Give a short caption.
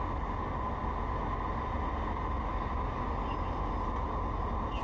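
Steady low rumble of road-vehicle noise, with a few faint clicks now and then.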